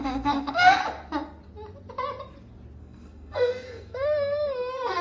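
A toddler laughing: short breathy giggles at first, then a long high wavering squeal of laughter that starts and ends sharply, as a piglet nuzzles and tickles him.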